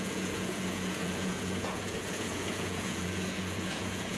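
Kubota DC-70 Plus combine harvester's diesel engine running steadily under load as the machine cuts and threshes flattened, lodged rice, a constant low hum with the rattle of the cutter and thresher over it.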